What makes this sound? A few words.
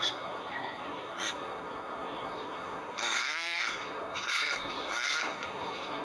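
raven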